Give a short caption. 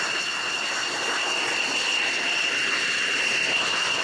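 General Dynamics F-16 Fighting Falcon's turbofan engine running at taxi power as the jet rolls along the apron. It makes a steady high-pitched whine over a rushing hiss.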